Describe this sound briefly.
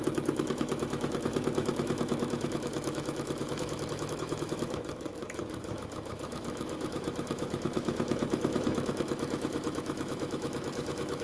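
Janome Skyline S9 sewing machine free-motion stitching: a rapid, even needle clatter over its motor hum, speeding up and slowing in turn as the quilt is moved under the foot.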